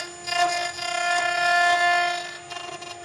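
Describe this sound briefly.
CNC engraving machine's spindle and cutter milling an aluminum profile: a loud, high-pitched whine held at one pitch, swelling and fading repeatedly as the cut bites and eases.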